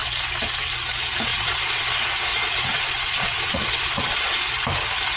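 Snapper fillet frying in butter and oil in a pan with tomatoes: a steady sizzle, with a handful of light clicks scattered through it.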